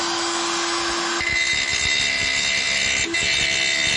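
Parkside PGS 500 A1 500 W corded die grinder running at high speed with a steady whine. About one and a half seconds in, its cone-shaped mounted point bites into the car's sheet-metal sill and the sound turns to rough grinding under load.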